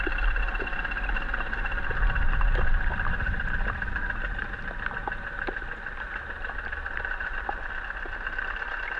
Ventspils, Latvia, arriving boat through hydrophone
Listening arriving boat through underwater microphone
Kurzeme, Latvija